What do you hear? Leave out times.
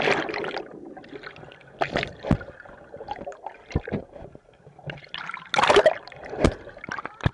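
Pool water splashing around a camera in a waterproof case as it goes in and out of the water.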